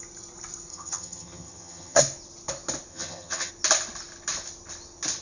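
Irregular sharp clicks and clatters of kitchen utensils, about a dozen, the loudest about two seconds and four seconds in, over a steady low hum.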